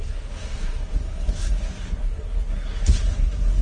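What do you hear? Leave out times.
A car's power window motor whines steadily.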